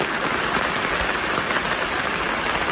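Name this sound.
rain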